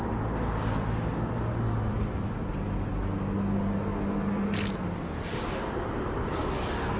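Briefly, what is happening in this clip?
City road traffic: vehicle engines running with a steady low hum and road noise.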